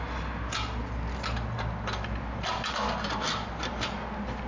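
LeoVince slip-on muffler being twisted and pushed onto the exhaust link pipe: metal sleeve rubbing and scraping on the pipe, with a few sharp clicks, the loudest about two and a half seconds in.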